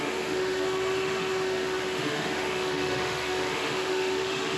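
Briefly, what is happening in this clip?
Hoover Supreme Self-Propelled (Power Drive Supreme) upright vacuum running on carpet with a steady motor whine.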